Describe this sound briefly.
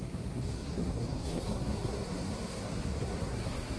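Heavy surf: large waves breaking and foaming up a sandy beach in a steady, loud wash, with wind buffeting the microphone.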